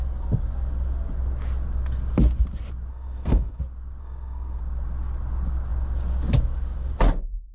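Knocks and thumps of items being set into the cargo area of a 2024 Chevy Trax, then the rear liftgate shutting with a loud thud near the end, over a steady low rumble.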